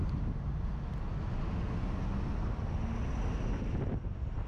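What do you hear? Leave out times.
2015 Ford F-350 dually pickup on the move: steady engine and road noise.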